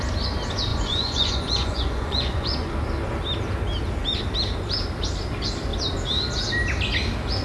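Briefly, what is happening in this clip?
Small birds chirping and twittering in quick clusters of short calls, over a steady low rumble.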